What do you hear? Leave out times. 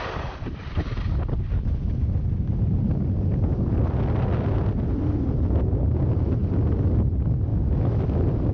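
Wind buffeting the camera's microphone as the rider moves down a groomed ski slope.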